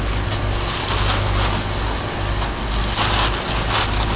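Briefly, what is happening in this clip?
A blue plastic tarp rustling and crinkling in several short bursts as it is pulled and spread, over a steady low rumble.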